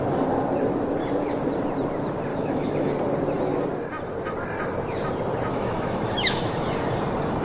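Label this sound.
bird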